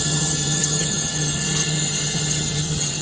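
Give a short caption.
Small ultrasonic cleaner running with a small pump circulating water through its tank: a steady electrical hum with several fixed high tones.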